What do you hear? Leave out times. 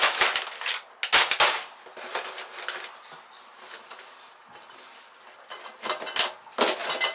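A cardboard shipping box being opened and unpacked by hand: flaps scraping and rustling.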